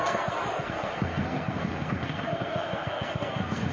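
Football stadium pitch-side sound: a small crowd and distant shouting voices over the quick thuds of players running on the grass, with a faint high whistle held for about a second and a half from about two seconds in.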